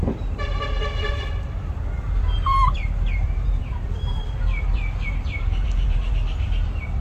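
A single short, steady horn toot about half a second in, then a songbird calling a run of quick downward-sliding chirps for several seconds, over a steady low rumble.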